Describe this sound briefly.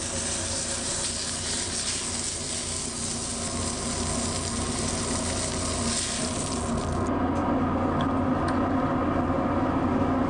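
Thick beef steak sizzling and frying in hot butter in a pan.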